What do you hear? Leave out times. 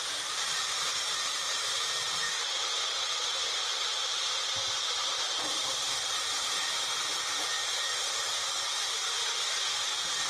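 Sawmill band saw ripping a teak plank: a loud, steady hiss of the blade cutting along the wood.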